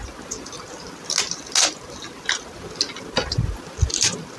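Crisp papad crackling as it is broken up: a few sharp crunches, the loudest about two seconds in, then smaller crackles and soft thuds of food being mixed by hand.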